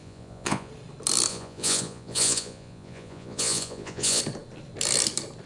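Hand ratchet tightening the flywheel mounting nut on a leaf blower crankshaft: a single click about half a second in, then six short runs of pawl clicking as the handle swings back, in two groups of three.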